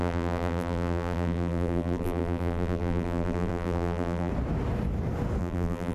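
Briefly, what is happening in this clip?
Steady hum of a ship's machinery under a constant rush of wind and sea on the open deck.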